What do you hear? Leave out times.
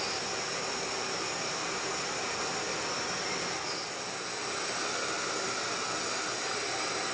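CNC turning centre (Mazak QT-Compact 200MSY) machining inside its enclosure: a steady hiss and hum of spindle, cutting and coolant through drilling and synchronized tapping.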